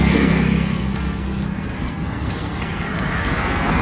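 Road traffic noise, with a steady motor-vehicle engine hum through the first second and a half that then fades.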